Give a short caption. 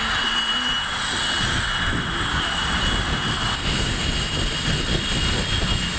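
RAAF F/A-18 Hornet jets taxiing at low power, their General Electric F404 turbofans giving a steady high-pitched whine over a low rumble.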